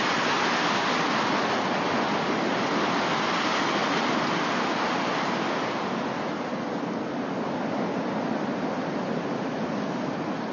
Wind, winter, strong, trees, cold, 08
Cold winter wind blowing, gust, conifer trees (2008). Zoom H2 internal mics.
cold, gusts, tree, wind, winter